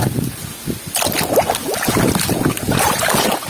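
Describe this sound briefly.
Muddy water sloshing and splashing in a tub as a plastic toy fire ladder truck is swished and scrubbed by hand, in irregular strokes.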